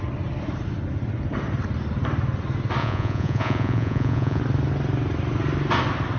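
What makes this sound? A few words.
dog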